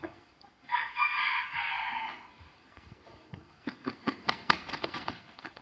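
A rooster crowing once, a held call of about a second and a half starting a second in, followed near the end by a rapid run of short, sharp clucks.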